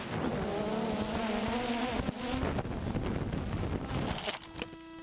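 DJI Phantom quadcopter's propellers buzzing unevenly over rushing air as it tumbles out of the sky after being hit by pigeons. It crashes into brush about four and a half seconds in with a few sharp knocks, and a steady hum is left afterwards.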